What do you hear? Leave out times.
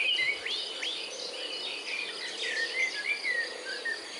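Tropical forest ambience: a steady high insect drone with many birds calling over it.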